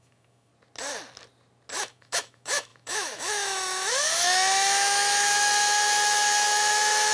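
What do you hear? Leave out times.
Cordless drill boring small holes through a 3D-printed PLA/PHA plastic part. A few short clicks come first.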